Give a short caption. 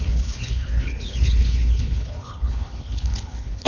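Birds chirping in short calls, over a steady low rumble.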